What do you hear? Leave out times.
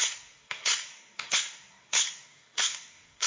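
Cybergun FNX-45 Tactical gas blowback airsoft pistol firing a full magazine.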